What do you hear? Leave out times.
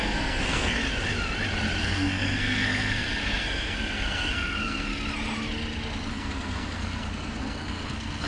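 Motorcycle engine pulling hard through the gears at speed, with wind rush over the microphone.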